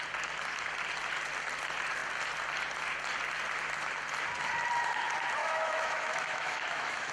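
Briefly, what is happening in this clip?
Arena crowd applauding steadily.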